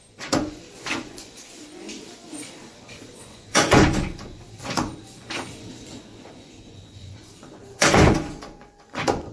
Sound effects > Objects / House appliances
DOORWood-Samsung Galaxy Smartphone, CU Fitting Room, Open, Close Nicholas Judy TDC
A fitting room door opening and closing. Recorded at Goodwill.
close, open, foley, wood, door, fitting-room, Phone-recording